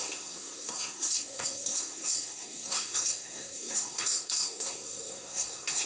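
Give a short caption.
A metal spoon scraping and knocking against a nonstick wok while stir-frying diced food, in quick irregular clusters of clicks, over a steady sizzle.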